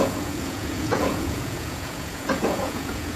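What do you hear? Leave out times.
Chicken livers, onions and tomatoes sizzling steadily in a nonstick frying pan on a gas hob.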